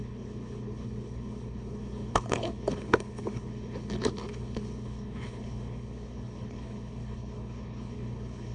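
A clear plastic deli cup being handled: a cluster of sharp clicks and taps about two to three seconds in and a few fainter ones just after, over a steady low hum.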